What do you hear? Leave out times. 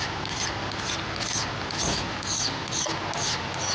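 Small flat carbide scraper scraping old gasket sealant off the engine's oil-pan sealing surface in short, irregular strokes.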